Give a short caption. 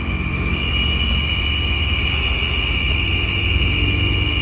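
Steady chorus of night crickets, a constant high-pitched trill, over a low, even rumble.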